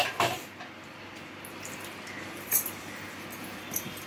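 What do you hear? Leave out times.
A spoon knocking and scraping against an aluminium pressure cooker pot while stirring chicken in a watery masala, with liquid sloshing and pouring back from the ladle.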